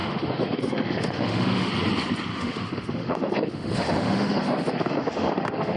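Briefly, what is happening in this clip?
Lifted full-size Ford Bronco's engine running under load as the truck crawls down a bank and through a muddy ditch, its pitch rising and falling repeatedly as the throttle is worked.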